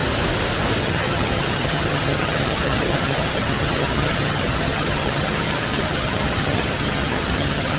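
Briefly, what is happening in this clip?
Steady, loud rush of water from a waterfall close by, a drop of almost 100 feet.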